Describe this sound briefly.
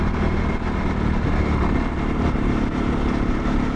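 CSC RX4 motorcycle engine running steadily under way, a new engine in its break-in miles, heard from the rider's helmet mic over a low rush of wind and road.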